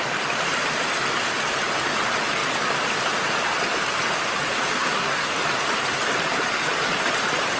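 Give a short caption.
Mountain stream running steadily over rocks: an even rushing hiss of water.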